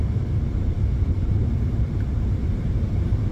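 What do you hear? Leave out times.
Steady low road and tyre rumble heard inside a Hyundai Elantra's cabin while cruising at highway speed.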